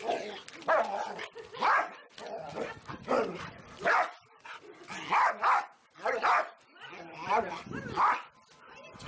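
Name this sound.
dog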